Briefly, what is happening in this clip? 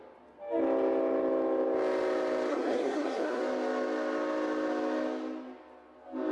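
Leslie RS5TFX five-chime locomotive air horn sounding a steady chord.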